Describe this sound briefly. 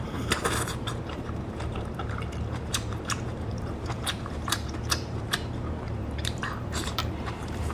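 Biting and chewing of braised squid tentacles, many sharp clicks and smacks of the mouth close to the microphone, over a steady low hum.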